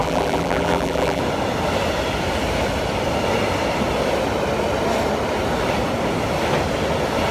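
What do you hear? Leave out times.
Freight train of bulk hopper wagons rolling past close by.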